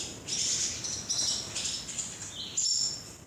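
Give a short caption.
Swallows twittering.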